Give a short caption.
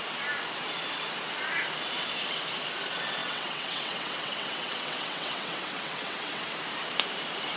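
Tropical forest ambience: a steady high-pitched insect drone with an evenly pulsing insect chirp beneath it. Scattered short bird calls and a few sharp clicks are heard over it.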